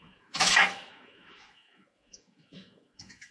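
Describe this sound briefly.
Kitchen knife chopping an onion on a wooden cutting board: about ten single, sharp chops at an uneven pace.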